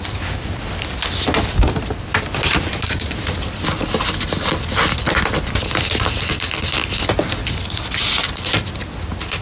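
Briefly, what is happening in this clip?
Clear plastic binder pocket pages and card sleeves crinkling and rustling as paper trading-card backing sheets are slid in and out of them, in irregular bursts with light clicks.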